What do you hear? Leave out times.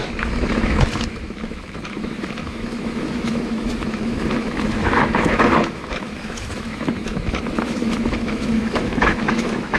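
Canyon Torque:ON electric mountain bike ridden down a dirt forest trail: tyres rumbling over the ground with frequent knocks and rattles from the bike, and a few louder surges.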